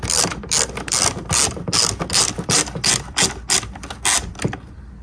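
Hand ratchet on a long extension clicking in a steady run of strokes, about three or four clicks a second, as it loosens a worm-drive hose clamp on the engine's intake tube. The clicking stops near the end.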